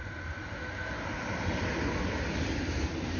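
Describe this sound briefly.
Freight train approaching along the track.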